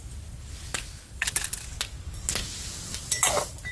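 A handful of short, sharp clicks and cracks at irregular intervals, the loudest about three and a half seconds in.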